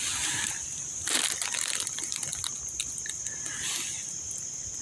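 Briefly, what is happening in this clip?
Small wood cooking fire crackling under a camp pot, with scattered sharp pops and snaps.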